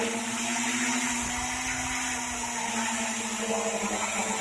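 Home-built drone's electric motors and propellers whining at low speed with the drone still on the ground, the pitch swelling a little and easing back mid-way. It fails to lift off because one motor is not running.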